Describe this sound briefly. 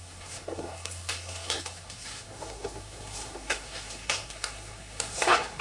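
Playing cards being dealt and handled on a table: a scatter of light clicks and taps.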